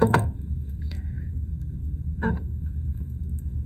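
Low steady room hum with a few soft handling sounds of two pairs of chain-nose pliers being picked up, the clearest a short brushing click about two and a half seconds in.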